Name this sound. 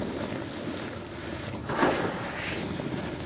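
cement powder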